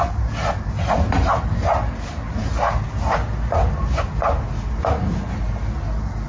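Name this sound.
spoon stirring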